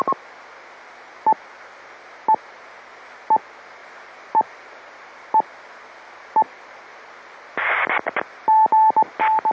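FM radio repeater channel hissing, with a short beep just under 1 kHz about once a second. From about 7.5 seconds in, the channel is keyed on and off in rapid bursts of noise, low hum and the same beep tone, with no speech.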